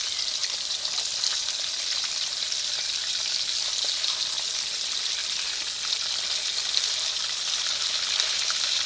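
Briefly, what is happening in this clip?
Whole small fish frying in hot oil in a metal wok, sizzling steadily, with a spatula moving them about in the oil.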